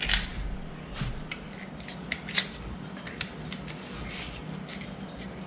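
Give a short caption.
Kitchen knife scraping and cutting the thick brown skin off a cassava root, in short, irregular scrapes and clicks over a steady low hum.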